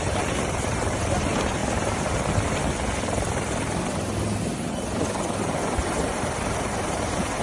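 A helicopter running, heard from inside the cabin as a steady noise with a strong low hum.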